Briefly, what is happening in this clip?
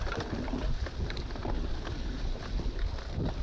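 Wind buffeting the camera microphone while a Specialized Epic Comp full-suspension mountain bike rides a forest dirt trail. Under it runs a steady low tyre-and-trail rumble, with frequent knocks and rattles as the bike goes over bumps.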